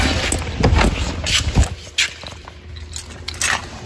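Handling noise from a woven plastic tote bag being lifted out of a car: a few light knocks and rustles, quieter in the middle, with another knock near the end.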